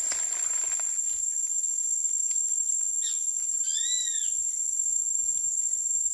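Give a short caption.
A steady high-pitched insect drone, cricket or cicada, runs throughout.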